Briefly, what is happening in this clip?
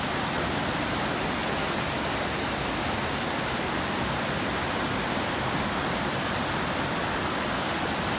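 Waterfall pouring down rock ledges into a pool below, a steady, unbroken rush of falling water.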